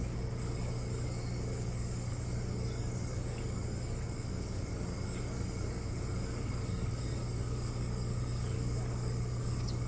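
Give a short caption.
Outdoor ambience.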